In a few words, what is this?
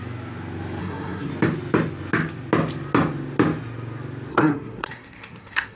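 chopping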